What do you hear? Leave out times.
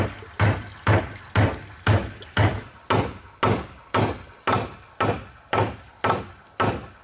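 Claw hammer driving a nail into a wooden railing post.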